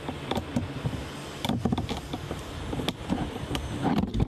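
Handling noise: rustling and scattered light knocks and clicks as a braided paracord whip is moved about on a workbench.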